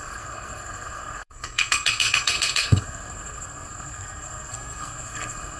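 Aerosol lubricant spray hissing in one sputtering burst of about a second, pulsing about ten times a second, aimed at the jammed motor of a hair dryer to free it. A dull thump follows just after.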